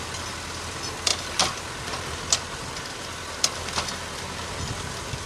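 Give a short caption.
Tractor engine running steadily while it drives a PTO-powered Calderoni FPS55 in-row rotary cultivator tilling dry orchard soil.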